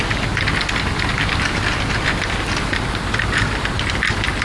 Eckernförder Str., Kiel, Deutschland - Flags in the wind
Flags on poles in the wind at night on a street, distant humming noise of traffic. Binaural recording, Zoom F4 recorder, Soundman OKM II Klassik microphone